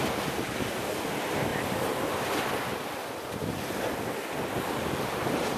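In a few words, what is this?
ocean waves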